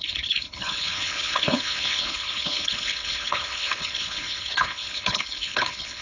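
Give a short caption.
Food sizzling in a pan with stirring, a steady hiss throughout.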